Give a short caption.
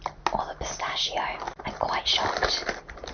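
A woman whispering close to the microphone, breathy and in short phrases, with a few soft taps from a cardboard box being handled.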